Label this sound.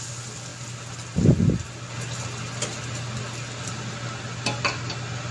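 sizzling oil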